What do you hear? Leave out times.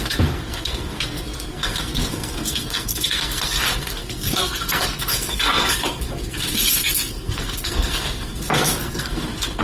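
Handling sounds of a leather jacket being taken off and hung on a coat hook: rustling and clicking with keys jangling and a few sharp knocks.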